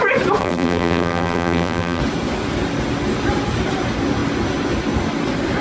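A person's voice in short laughing bursts in the first half second, then a steady background noise with no distinct events.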